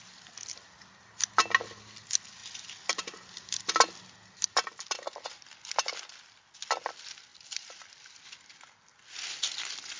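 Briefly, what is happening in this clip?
Scissors snipping through wild garlic (ramsons) bulbs, one cut after another at an uneven pace, a sharp crisp snip for each bulb.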